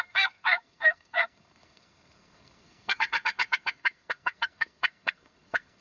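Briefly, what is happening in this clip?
Wild turkey toms gobbling.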